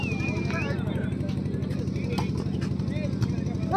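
A short warbling whistle blast near the start, then the sharp smack of a volleyball being struck about two and a half seconds in, over a low murmur of onlookers.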